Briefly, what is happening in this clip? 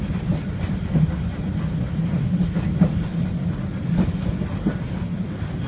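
Train running along the track: a steady low rumble with scattered clicks from the wheels on the rails.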